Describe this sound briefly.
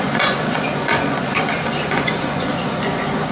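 Small sharp clicks and light taps of hands fitting a laptop SSD and reconnecting its SATA connector, a handful spread out.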